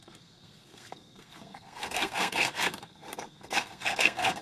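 Hand saw cutting into a bamboo pole in rapid rasping strokes, in two bursts starting about two seconds in. Crickets trill faintly before the sawing starts.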